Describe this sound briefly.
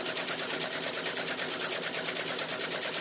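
Feiyue nine-needle commercial embroidery machine running steadily, its needle bar stitching in a fast, even rhythm.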